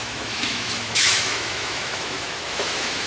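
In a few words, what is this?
sword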